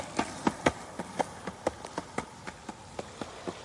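Skateboard wheels rolling on a concrete sidewalk, clacking over the slab joints in a quick, even beat of about four clicks a second that fades as the board moves away.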